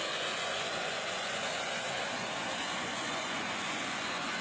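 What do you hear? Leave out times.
Radio-controlled model helicopter in flight: a steady rushing engine-and-rotor noise whose tone slowly sweeps down and up as the model moves about.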